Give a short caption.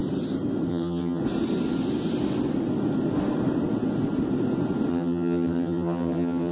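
Steady, even roar of glassworks machinery, with no distinct strokes or rhythm.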